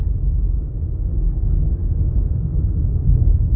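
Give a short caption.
Steady low rumble of a vehicle driving on a gravel road, tyres and engine blending into one even noise.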